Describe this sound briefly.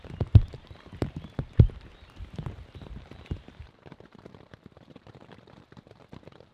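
Rain falling on a tent, with big drops hitting the fabric in loud, irregular strikes.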